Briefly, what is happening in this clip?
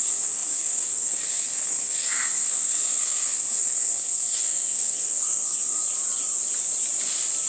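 Steady high-pitched drone of an insect chorus, unbroken throughout, with a few short faint bird calls and brief rustles over it.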